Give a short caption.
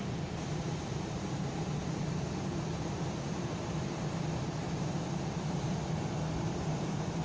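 Airliner jet engines running at low taxi power as the planes move about the apron: a steady hum with hiss that holds level throughout, with no take-off surge.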